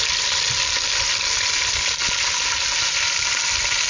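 Pork and smoked sausages frying in hot lard: a steady, dense sizzle with fine crackling as the meat browns.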